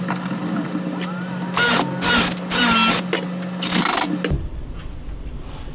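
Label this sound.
cordless drill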